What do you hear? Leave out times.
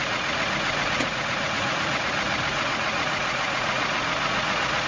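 Ford 9600 tractor's Ford 6H26 six-cylinder diesel engine running steadily.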